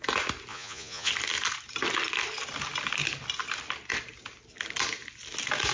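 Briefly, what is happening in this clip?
Homemade gym chalk thins crushed and crumbled by hand in a bowl: crisp crunching and crackling in bursts.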